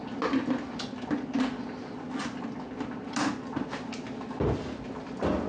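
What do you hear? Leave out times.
Cookware clinking and knocking: a utensil striking a saucepan and pan on the stove.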